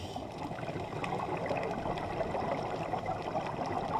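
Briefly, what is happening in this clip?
Scuba diver breathing through a regulator underwater.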